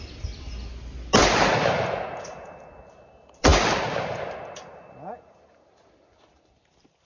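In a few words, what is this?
rifle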